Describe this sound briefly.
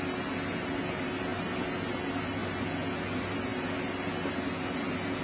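A multi-spindle CNC router running steadily: an even mechanical hum with one constant tone, no cutting bursts or changes.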